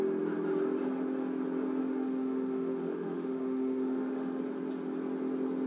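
Ship's machinery running with a steady, even hum, its main tone stepping down to a lower pitch about half a second in, heard played back through a TV speaker.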